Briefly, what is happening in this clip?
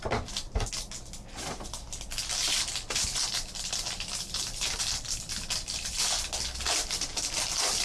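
Hands opening a small cardboard Topps baseball card pack and sliding the cards out.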